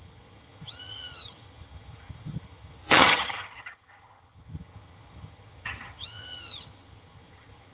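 A single shot from a Miura II 20-gauge over-and-under shotgun loaded with 3T buckshot, about two and a half seconds in: one sharp blast with a short ringing tail. A short call that rises and falls in pitch is heard twice, once before the shot and once after.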